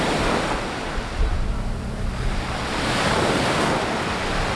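Small waves breaking and washing up a sandy beach, the hiss of the surf swelling twice about three seconds apart, with wind buffeting the microphone.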